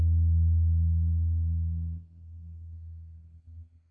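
Bass guitar holding one low final note that rings steadily, then drops away sharply about two seconds in, leaving a faint tail that fades out near the end.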